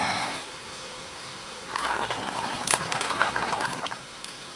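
Primus canister backpacking stove burning with a steady hiss that stops about half a second in. A second stretch of hissing with small crackles follows from about two seconds in and lasts about two seconds.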